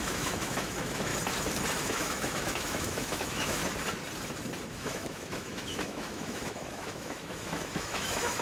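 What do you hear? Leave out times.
Passenger train running along the track, heard from aboard a coach: a steady rumble and clatter of steel wheels on the rails.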